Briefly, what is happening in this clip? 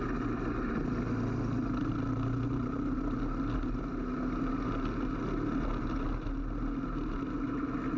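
Onboard sound of a racing kart's engine running at speed, its revs rising and falling as the kart accelerates and slows through the corners, over a steady hiss from the wet track.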